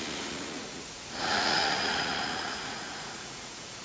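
A slow, deep human breath: a soft inhale, then about a second and a half in a longer, louder exhale that fades away.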